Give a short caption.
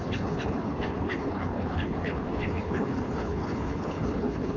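Mallard ducks quacking.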